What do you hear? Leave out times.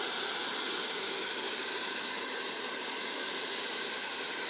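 Handheld hair dryer running steadily: a constant blowing hiss with a high motor whine.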